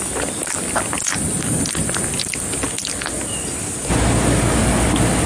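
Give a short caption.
Close-up chewing of rice and egg curry.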